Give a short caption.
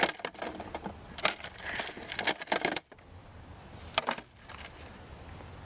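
Homemade soil sifter, a plastic container with a wire-mesh bottom, shaken in repeated short bursts, dirt and small stones rattling and pattering through the mesh onto the ground.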